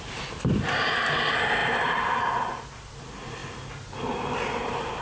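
A person breathing audibly while holding a deep forward-fold stretch: a short thump about half a second in, then two long breaths, each lasting about two seconds.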